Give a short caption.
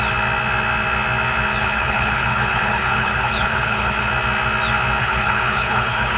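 On-board air compressor running steadily, a constant hum, pumping up the rear air helper springs toward the 50 psi just set on the remote.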